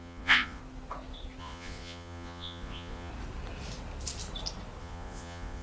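Light clicks and ticks of a bicycle gear cable and its outer housing being handled and threaded, with one sharper click about half a second in and a few more ticks near the middle. Faint short bird chirps in the background.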